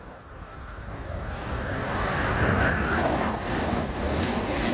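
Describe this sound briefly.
A train passing close by at speed.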